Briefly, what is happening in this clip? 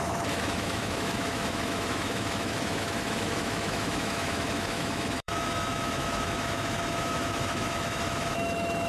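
Steady helicopter cabin noise with a high whine.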